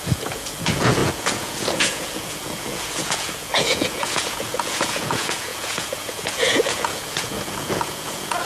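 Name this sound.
person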